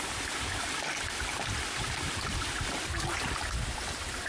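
A small rocky stream running and trickling, with a low uneven rumble and a few sharp clicks of stones knocking together underfoot.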